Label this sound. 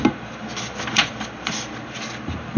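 clicks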